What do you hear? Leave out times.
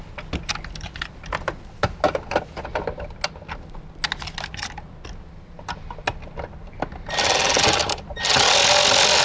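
Cordless power driver running in bursts to drive two bolts that hold the Uconnect module in the dash. First come light clicks of handling.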